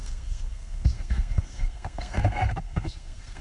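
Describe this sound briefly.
Wind rumbling on the microphone, with rustling and crackling of leaves and twigs brushed close by, in many short bursts.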